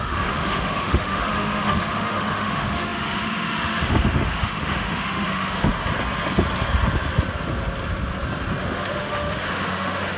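Caterpillar D3G XL crawler dozer running steadily as it drives and turns, with several sharp clanks and knocks from the machine, the loudest about four seconds in and in a cluster between six and seven and a half seconds.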